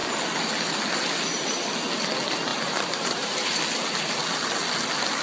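Heavy rain falling steadily on wet pavement, a constant even hiss that cuts off abruptly near the end.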